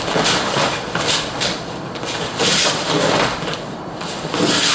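Karate uniforms swishing and bare feet shuffling on foam mats as two people trade blocks and strikes: a series of short rustles, several to a second at times, with no voices.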